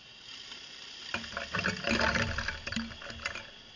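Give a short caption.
Ryobi 40-volt Expand-It snow thrower attachment running and throwing snow, a hum with a swishing spray that comes in surges.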